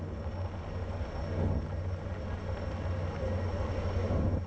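Ship's engine running with a steady low rumble.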